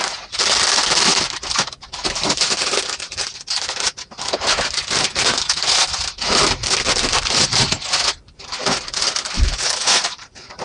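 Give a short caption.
Clear plastic bags of LEGO pieces crinkling as they are handled and set down, in irregular bursts with short pauses.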